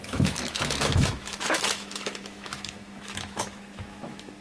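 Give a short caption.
Crinkly packaging being handled and crumpled.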